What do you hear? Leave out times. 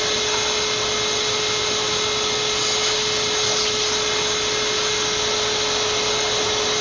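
Shop vacuum motor running steadily with a constant whine, its hose blowing air through an open desktop PC case to clear out dust.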